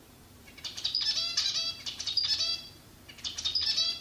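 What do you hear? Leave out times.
Zebra finch calling: three runs of quick nasal notes.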